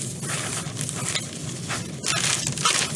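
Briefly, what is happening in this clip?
Irregular crinkling and rustling as gloved hands roll sticky clay pieces around in gold leaf on a sheet of paper, the paper crumpling under the hands.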